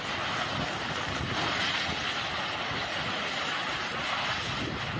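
Tornado wind rushing as a steady, even noise with no distinct tones; it cuts out for a moment near the end.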